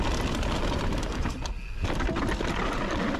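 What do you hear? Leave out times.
Downhill mountain bike (Canyon Torque Mullet CF8) descending a dirt trail. Wind rushes over the microphone, and the tyres roll over dirt and rocks while the bike rattles with frequent sharp knocks from bumps.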